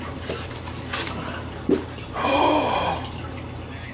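A small cardboard knife box being handled and opened: one sharp click about two seconds in, then a brief scraping rustle lasting under a second.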